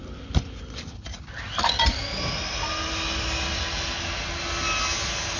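Knocks and metallic clanks as cut-open catalytic converter shells with metal cores are handled. The loudest clank, with a brief ring, comes about two seconds in, followed by a steady hiss.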